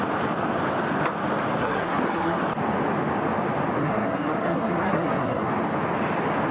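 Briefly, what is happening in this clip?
Conveyor belts and sorting machinery of an optical waste-sorting plant running: a steady mechanical rumble and hiss with a few faint clicks.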